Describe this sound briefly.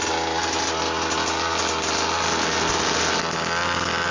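Rovan 30.5 cc two-stroke engine of a Baja 5B running steadily during the break-in run of a new engine.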